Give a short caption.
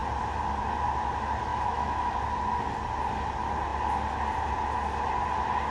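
Manchester Metrolink M5000 tram running along the line, heard from inside the passenger saloon: a steady low rumble of wheels on rail with a constant mid-pitched hum.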